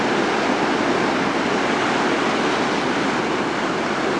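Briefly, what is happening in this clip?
Ocean surf washing on the shore, a steady even rush with no single wave standing out.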